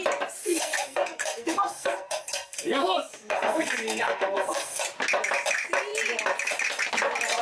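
Rapid metallic clattering and scraping from a handheld metal bowl, dense and uneven. Wordless vocal sounds rise and fall over it in the first half, and a steady held tone comes in near the end.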